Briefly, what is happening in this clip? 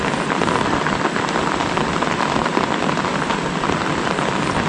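Steady rain falling on the surface of a lake, an even, unbroken hiss.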